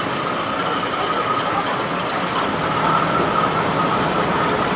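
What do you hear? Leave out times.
KiHa 52 diesel railcar running along the line, heard through an open window, with the engine and wheels on the rails making a steady noise.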